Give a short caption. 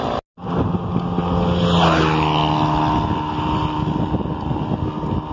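Wind and road rumble on the microphone of a moving bicycle.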